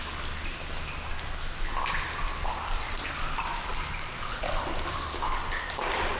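Water dripping inside a quarry tunnel: scattered drops, several a second, some with a short ringing plink, over a steady low hum.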